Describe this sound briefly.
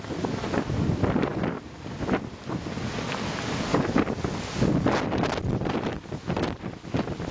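Strong, gusty thunderstorm gust-front wind buffeting the camera microphone, loud throughout and surging and easing from moment to moment.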